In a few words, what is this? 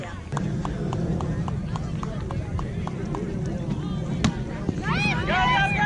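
shouting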